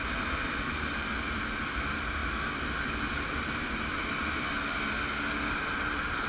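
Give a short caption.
Vintage motorcycle engine running steadily under way, mixed with wind and road rush on the microphone.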